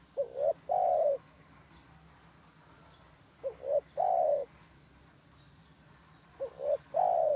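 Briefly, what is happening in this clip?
Spotted dove (tekukur) cooing.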